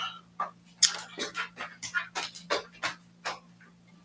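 A person panting, with quick heavy breaths about three a second that stop shortly before the end, over a faint steady electrical hum.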